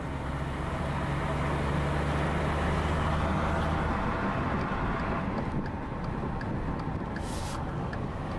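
Ford F-150's twin-turbo V6 pulling hard under full acceleration, heard from inside the cab. Its steady engine tone drops away about four seconds in as the transmission upshifts and the revs fall. In the second half the turn signal ticks steadily.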